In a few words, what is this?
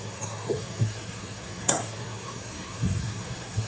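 keyboard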